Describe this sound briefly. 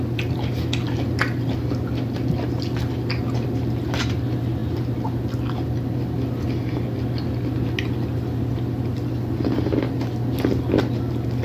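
Close-miked mouth sounds of someone eating: biting and chewing food from a steak and vegetable foil pack.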